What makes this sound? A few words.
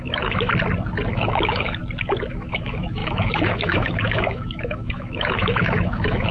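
canoe paddle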